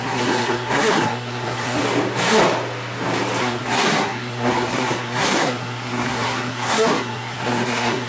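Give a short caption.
A Disston D8 rip saw, 28 inches with 6 points per inch, ripping along the grain of 4/4 white oak by hand: steady back-and-forth rasping.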